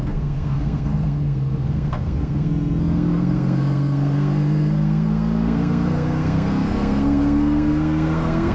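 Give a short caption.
Ford Mustang race car's engine heard from inside the cockpit, pulling hard on track. Its pitch climbs and drops back at upshifts several times.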